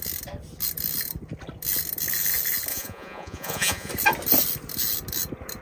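Heavy spinning reel cranked hard under load, its gears whirring and clicking in rapid ticks as line is won back from a hooked fish on a bent rod. A steady low hum runs underneath.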